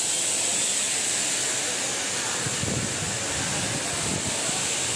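A steady rushing hiss, with a few low thumps around the middle.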